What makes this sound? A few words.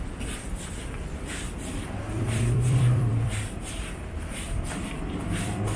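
traffic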